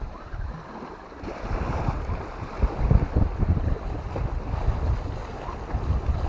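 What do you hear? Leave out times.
Wind buffeting the microphone: an uneven, gusting low rumble with a steady hiss above it.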